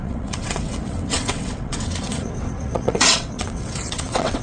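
Small metal clicks and clinks as rotary-tool accessory bits and a collet wrench are handled, with a sharper knock about three seconds in.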